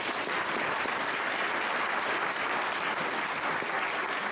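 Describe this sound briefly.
Audience applauding steadily, a dense, even clapping.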